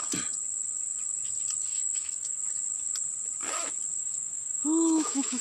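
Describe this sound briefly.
Insects droning with one steady high-pitched tone, with scattered light clicks and rustles.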